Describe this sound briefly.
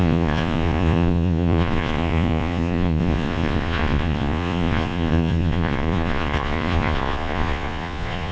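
Wind rushing over the microphone and knobby tyres rolling on a dirt trail as a mountain bike descends at speed.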